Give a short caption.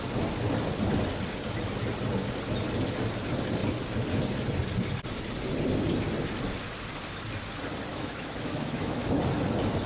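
Steady rain falling, with low rolling thunder that swells and fades several times.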